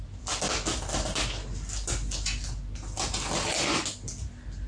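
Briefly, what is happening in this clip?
Hands handling a parcel wrapped in plastic and packing tape: the plastic wrap rustles and crackles in short, irregular bouts.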